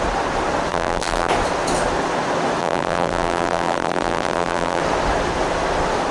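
Steady whooshing air noise, like a fan or air blower running, with a few light clicks between one and two seconds in.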